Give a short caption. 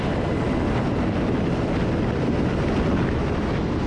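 Steady turbine engine and airflow noise from inside an aircraft flying low over an aircraft carrier's deck, with a constant engine whine.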